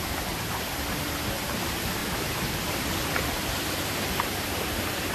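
Creek water rushing steadily as it pours over the edge of a low concrete ford and tumbles onto rocks.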